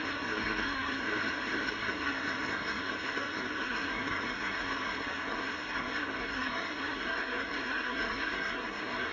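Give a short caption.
Motorcycle riding at highway speed: steady wind rush over the action camera's microphone with road noise and the bike's engine running underneath.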